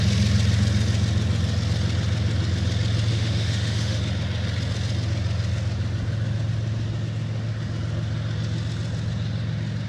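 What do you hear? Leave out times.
Diesel-electric freight locomotive running as it passes close by, a loud steady low engine drone with the train's wheel and rail noise over it, swelling and easing as the units go by.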